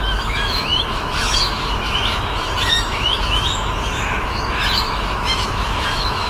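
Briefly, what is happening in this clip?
Birds chirping.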